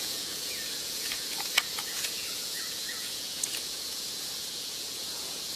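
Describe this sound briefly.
Steady high-pitched insect chorus, with a few sharp clicks and taps scattered through.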